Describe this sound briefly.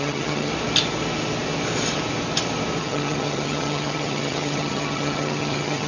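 A person eating noodles with chopsticks: a few short, sharp slurps and mouth clicks scattered over a steady background hum.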